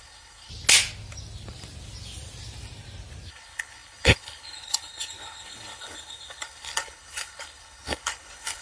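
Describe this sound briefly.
Shots from a Barra 1866 Cowboy lever-action CO2 BB rifle and BBs striking hanging metal targets.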